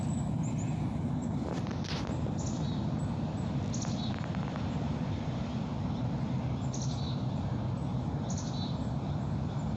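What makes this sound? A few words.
bird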